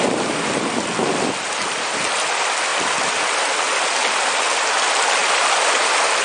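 Fast-flowing upland river rushing steadily over rocks and small rapids. A low wind rumble on the microphone stops about one and a half seconds in, leaving only the water.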